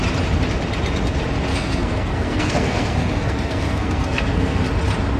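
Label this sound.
jet airliner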